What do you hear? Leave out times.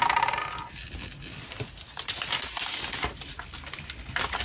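Plastic bag of an MRE flameless ration heater crinkling in scattered bursts as gloved hands press and fold it.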